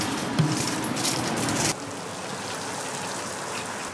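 A few knocks and clatters of handling for about two seconds. Then the sound changes suddenly to the steady hiss of dough deep-frying in hot oil.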